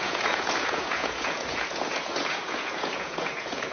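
A roomful of people applauding: a steady mass of clapping that thins out near the end.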